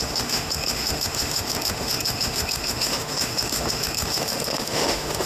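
Insect chirping: a steady run of short, high chirps, about five a second. A brief rustle comes near the end.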